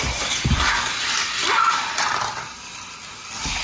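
Small remote-control toy cars running on a plastic Hot Wheels loop track, a steady hiss with a few knocks, and a short loud sound a little under two seconds in.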